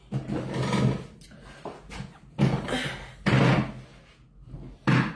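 A few bumps and rustles of someone moving and sitting down right by the microphone: a longer scuffing rustle near the start, then short knocks, the loudest about two-thirds of the way through and another sharp one near the end.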